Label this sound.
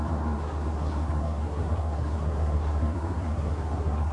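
ambience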